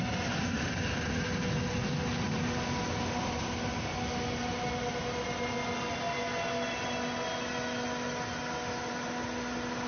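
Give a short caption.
Slovenian Railways Siemens Desiro electric multiple unit pulling in and braking to a stop.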